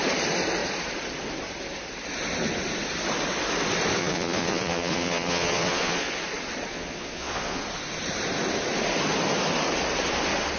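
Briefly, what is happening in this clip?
Small waves breaking on a pebble beach.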